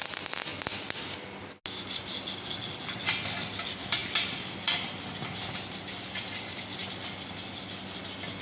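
MAG welding arc crackling for about two seconds, then, after a sudden cut, a steel wire brush scrubbed rapidly back and forth over the fresh fillet weld on a steel corner joint, cleaning the weld bead, with a few sharper scrapes along the way.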